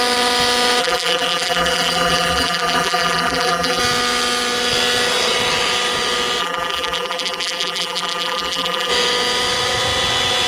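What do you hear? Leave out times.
Align T-Rex 600 nitro model helicopter flying, its OS 55 glow engine and rotors making a steady high-pitched whine. The higher tones bend up and down as the helicopter makes its passes.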